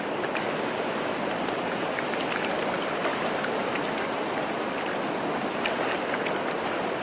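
River current flowing steadily around wading legs in shallow water, with a few brief sharp splashes from a hooked American shad thrashing at the surface.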